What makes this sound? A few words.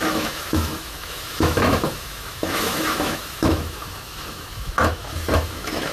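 sizzling pan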